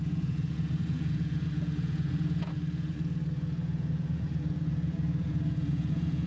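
Motorcycle engine idling steadily at a constant pitch.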